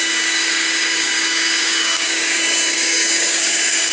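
Hoover Handy Plus cordless handheld vacuum cleaner running steadily with its crevice tool fitted, sucking up crumbs along a floor edge: a constant motor whine over a rush of air.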